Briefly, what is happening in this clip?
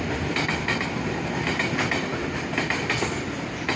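Freight train of covered boxcars rolling past close by.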